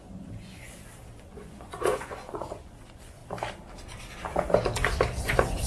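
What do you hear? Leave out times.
Plastic motorcycle front mudguard being hand-sanded with worn sandpaper to knock back a too-thick coat of varnish.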